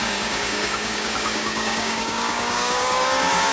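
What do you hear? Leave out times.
Suzuki GSX-R600 inline-four engine pulling under acceleration.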